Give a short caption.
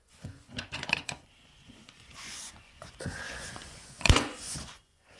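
Packaging being handled as a box is opened: rustling and rubbing of bubble wrap and cardboard in scattered bursts.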